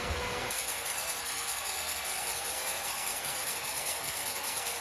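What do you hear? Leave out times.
Sawmill saw cutting through wood: a steady rasping noise, with abrupt changes in loudness and tone a few times.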